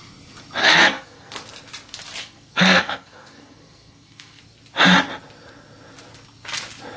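A person breathing out hard close to the microphone: four short, sharp puffs of breath about two seconds apart, the last one fainter.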